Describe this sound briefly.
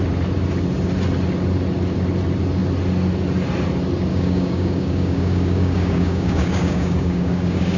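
Shacman F3000 heavy truck's diesel engine running steadily on the road, heard from inside the cab.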